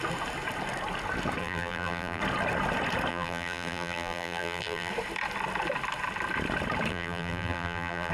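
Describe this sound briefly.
Underwater ambience heard through a waterproof camera housing.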